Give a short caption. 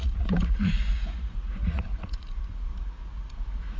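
Steady low rumble of wind on a helmet-mounted microphone.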